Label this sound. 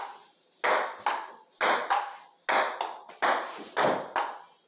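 ping pong ball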